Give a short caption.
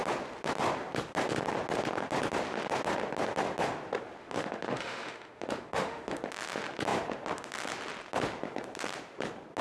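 Geisha-Rubro Commander 110-shot compound firework battery firing in rapid succession.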